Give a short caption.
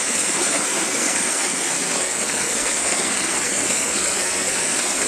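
Spring water running down moss-covered channels and small cascades, a steady rushing noise.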